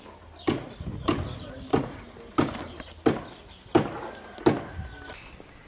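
Large shepherd dog panting close by, about eight loud breaths, one every two-thirds of a second.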